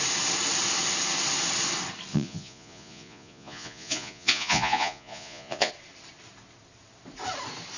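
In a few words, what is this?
water tap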